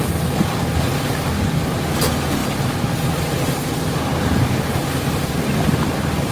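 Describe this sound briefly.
Steady drone of a small boat's engine running underway, with wind buffeting the microphone and water rushing past.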